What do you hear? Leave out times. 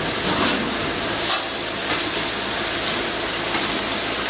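Steel wire mesh welding machine running.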